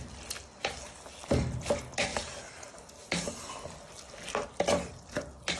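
Wooden spatula stirring rice, stock and vegetables in a pan, scraping and knocking against the pan in a series of irregular strokes.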